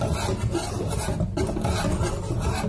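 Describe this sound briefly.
Pancake batter being stirred briskly in a large bowl, the utensil scraping and clinking rapidly against the bowl's sides.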